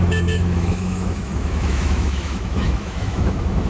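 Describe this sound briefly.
Motor vehicle running on a road.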